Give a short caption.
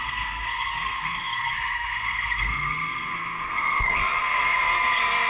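Lexus SC300's 2JZ inline-six revving up and down, heard from inside the cabin.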